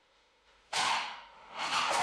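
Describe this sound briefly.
2011 Harley-Davidson Street Bob with the ignition switched on.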